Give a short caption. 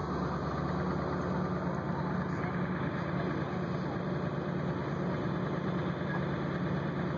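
A vehicle engine idling steadily.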